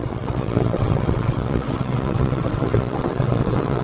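Two-wheeler's engine running steadily at riding speed as a low hum, with wind noise on the microphone.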